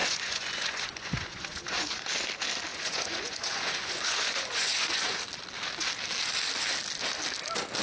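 Loose pebble gravel crunching and clattering under a person's hands and knees as she crawls and shifts her weight on it. The sound is a dense crackle of small clicks that swells in bursts a few times.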